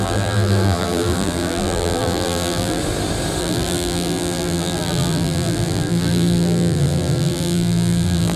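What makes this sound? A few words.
spray gun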